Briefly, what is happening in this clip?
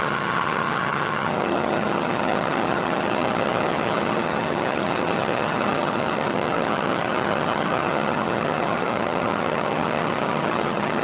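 Steady drone of idling engines and machinery on an aircraft flight line, with several held hum tones.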